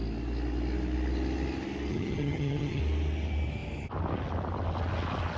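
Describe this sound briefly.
Straight-piped diesel semi truck engines pulling away. The exhaust note climbs through each gear and drops back at every shift. After a sudden cut, a tractor-trailer passes at highway speed.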